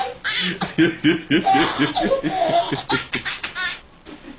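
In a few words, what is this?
laughter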